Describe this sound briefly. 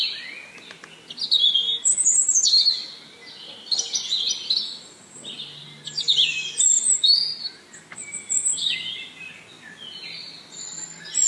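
Small birds chirping and calling.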